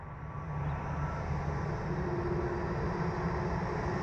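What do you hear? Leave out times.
Boeing 787-8's Rolls-Royce Trent 1000 jet engines running with a steady noise.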